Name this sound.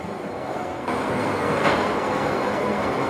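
factory machinery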